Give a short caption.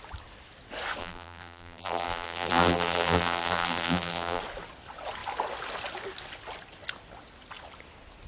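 Children jumping into a river: three loud splashes, each settling into sloshing water.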